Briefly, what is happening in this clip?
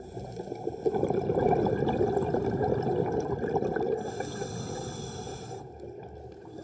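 Muffled underwater ambience recorded by a diver's camera.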